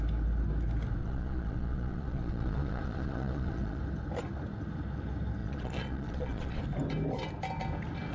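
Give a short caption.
A screwdriver working screws out of a ceiling fan's metal motor casing: scattered small metallic clicks and clinks, over steady scrap-yard background noise.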